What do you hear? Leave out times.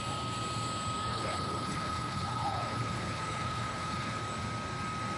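CH-47 Chinook tandem-rotor helicopter running on the ground, rotors turning: a steady, even rush of engine and rotor noise with a constant high turbine whine over it.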